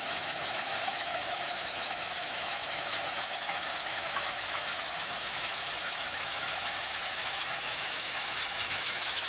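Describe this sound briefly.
Tractor engine running under load as it pulls a 17-shank chisel plough through dry, stony soil, over a steady rushing hiss of churned soil and stones and the rattle of the implement.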